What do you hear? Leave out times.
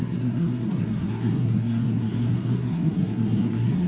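Steady low background hum, with a few faint light ticks.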